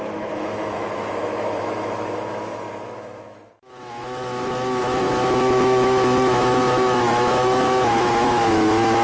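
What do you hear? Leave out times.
Small engines of radio-controlled wooden model speedboats running at speed, their pitch rising and falling as they race.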